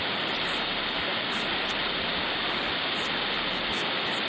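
Waterfall pouring over rocks into a pool: a steady, unbroken rush of water.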